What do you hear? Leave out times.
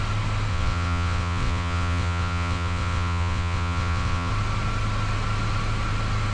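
Cabin drone of an Embraer Tupi's four-cylinder Lycoming O-360 piston engine and propeller, running steadily and heard inside the cockpit during the descent on final approach.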